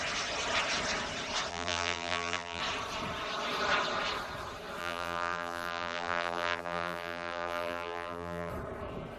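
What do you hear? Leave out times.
Jet engine of a radio-controlled F-4 Phantom model flying overhead: a steady whine with hiss.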